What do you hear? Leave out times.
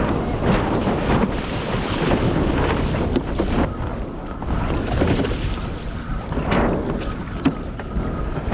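Wind buffeting the microphone over water rushing and slapping against a windsurf board under sail, with frequent short splashes.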